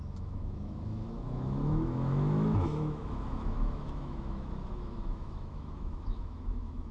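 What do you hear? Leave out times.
Audi S3 Sportback's turbocharged four-cylinder engine heard from inside the cabin, pulling through town.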